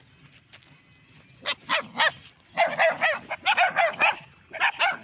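Puppies yipping and barking while they play-fight: short, high calls in three quick bursts, starting about one and a half seconds in, the middle burst the longest and most rapid.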